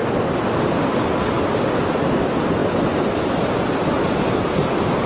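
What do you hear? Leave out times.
Glacier-fed mountain river (the South Mowich) rushing at close range: a loud, steady, unbroken rush of water.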